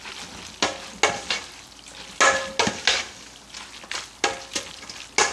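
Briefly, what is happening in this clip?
Spoon clanking and scraping against a stainless steel stockpot, with wet squelching as spaghetti is tossed through a chunky meat sauce; the pot rings briefly after the harder knocks.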